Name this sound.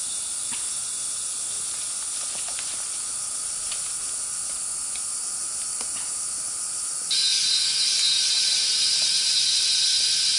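insects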